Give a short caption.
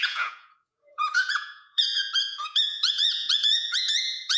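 Cockatiel singing and chattering in bouts of fast warbling phrases.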